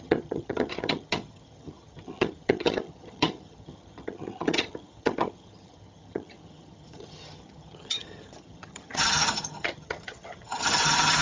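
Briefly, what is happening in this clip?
Scattered metallic clinks and clanks of hoist chain and hand tools against an outboard motor's mounting bracket.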